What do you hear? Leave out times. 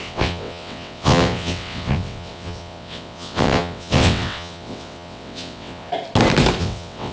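A 2-litre plastic bottle partly filled with liquid being flipped and landing on a wooden table.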